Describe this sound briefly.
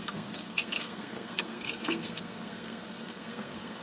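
Scattered light metallic clicks and clinks from a bicycle stem and small tools being handled as the stem goes onto a fork steerer tube.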